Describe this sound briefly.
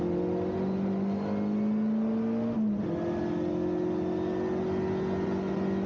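Historic Ford Anglia 1200 race car's four-cylinder engine running hard under load. Its pitch climbs steadily.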